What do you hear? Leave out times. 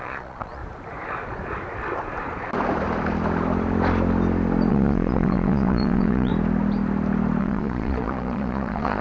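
Small waves washing and splashing over shoreline rocks.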